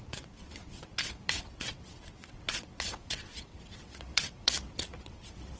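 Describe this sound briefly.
A deck of tarot cards being shuffled by hand.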